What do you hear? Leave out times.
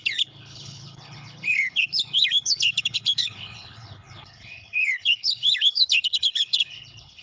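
Oriental magpie-robin (kacer) singing loudly.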